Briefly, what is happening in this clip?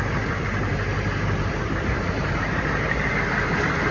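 M1167 Humvee's turbo-diesel V8 idling steadily.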